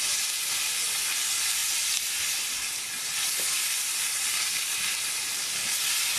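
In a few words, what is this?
frying fish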